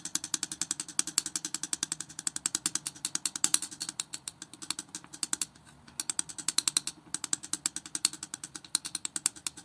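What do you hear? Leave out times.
Metal palette knife mixing and spreading thick wet acrylic paint on a smooth surface.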